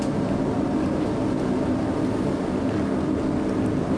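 A steady low background hum with no distinct events, just a couple of faint ticks.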